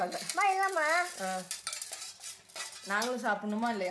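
Metal spoon stirring and scraping around a stainless steel bowl of pani puri water, with pitched scraping stretches at the start and end and sharp clinks against the bowl in between.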